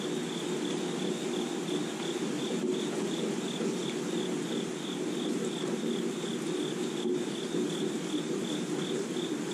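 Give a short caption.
Rain falling, under a steady, evenly pulsing high trill of chirping insects.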